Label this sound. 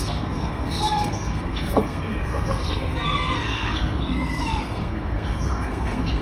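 poultry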